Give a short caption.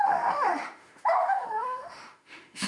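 Dogs play-wrestling.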